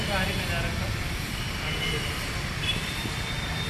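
Steady low rumble of outdoor city ambience, with faint distant voices in the first half-second.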